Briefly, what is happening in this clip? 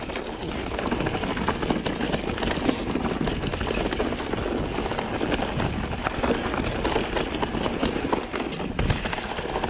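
Mountain bike descending a loose, rocky dirt trail: tyres crunching over stones and the bike rattling, with frequent sharp knocks as it hits rocks.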